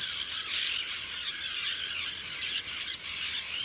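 A nesting tern colony calling: many terns at once, a dense, steady chorus of high, overlapping shrieking calls.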